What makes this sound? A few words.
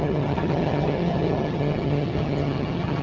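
train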